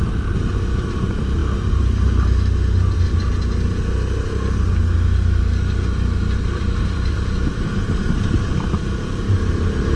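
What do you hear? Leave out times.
Stels Guepard 850 ATV engine running steadily while riding, holding a fairly even pace without large changes in revs.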